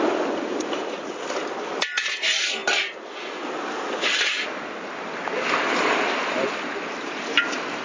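Hard crab shells knocking and scraping against a steel bowl as whole masala-coated crabs are lifted and handled, with irregular clatters and a couple of brief wet rustles.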